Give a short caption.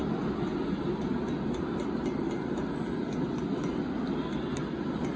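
Loaded freight gondola cars of a rock train rolling past, a steady rumble of steel wheels on the rails with a few faint scattered clicks.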